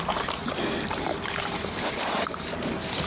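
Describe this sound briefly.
Pigs chewing strawberries close up: an irregular run of munching and smacking sounds.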